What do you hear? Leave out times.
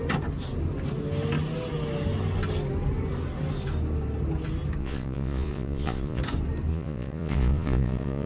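Komatsu WA270 wheel loader's diesel engine running under load, heard from inside the cab, its pitch rising and falling as the machine pushes snow with a live-edge snow pusher. Scattered knocks and rattles come from the plow and the cab.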